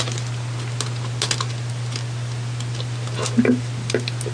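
Long acrylic nails clicking and tapping against a clear plastic binder pouch as it is handled and opened: a few scattered light clicks, a sharper one about one and a half seconds in and a small cluster near the end, over a steady low hum.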